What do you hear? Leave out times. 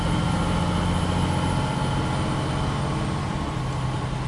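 MAN NG 313 articulated city bus heard from inside on the move.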